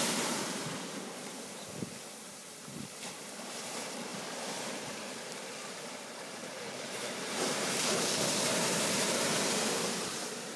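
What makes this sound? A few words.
ocean surf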